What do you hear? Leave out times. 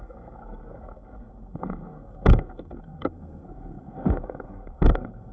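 Bicycle ride heard from a bike-mounted camera: a steady rumble of tyres and wind, broken by many sharp knocks and rattles as the bike jolts over bumps and joints in the pavement. Three of the knocks are much louder than the rest.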